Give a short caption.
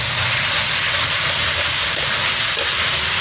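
Chicken and shredded lemongrass sizzling in hot oil in a stainless steel wok as they are stir-fried, with a metal spatula scraping and clicking against the pan now and then.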